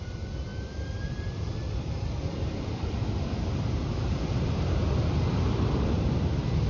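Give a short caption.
Jet airliner's engines spooling up to takeoff power with a faint rising whine, building into a loud steady rumble as the aircraft starts its takeoff roll.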